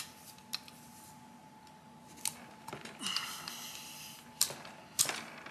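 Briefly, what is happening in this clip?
Cleaning rod with a dry patch being handled at a revolver barrel: a few sharp, separate clicks and taps.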